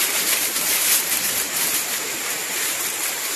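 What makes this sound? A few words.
plastic bag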